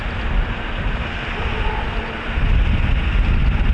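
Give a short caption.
Lockheed C-130 Hercules' four turboprop engines at takeoff power as the aircraft rolls, lifts off and climbs away: a loud, steady drone with a deep rumble.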